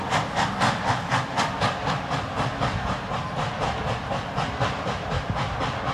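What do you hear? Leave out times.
Steam locomotive hauling a passenger train, its exhaust chuffing in a quick steady beat over a low rumble of the train, slowly fading as it draws away.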